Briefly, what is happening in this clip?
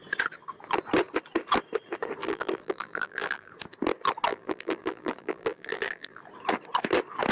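Close-miked biting and crunching of hard, brittle sticks: a rapid run of sharp cracks and crunches in clusters, with brief pauses between bites, picked up by a wired earphone microphone held right at the mouth.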